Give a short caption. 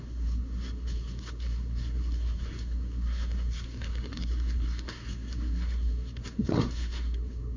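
Canvas fabric rustling with faint small clicks as bolts and washers are worked through it by hand, over a steady low hum.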